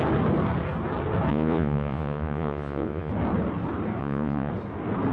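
Dassault Rafale fighter jet in flight, the loud rushing noise of its twin Snecma M88 turbofan engines rising and falling in loudness as it manoeuvres overhead.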